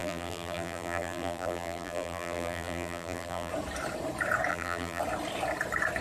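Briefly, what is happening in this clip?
Water running and splashing steadily in an aquarium tank.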